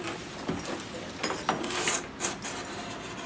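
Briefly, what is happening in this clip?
Rustling and handling noises of packing paper and cardboard being rummaged through in a shipping box, with scattered short clicks.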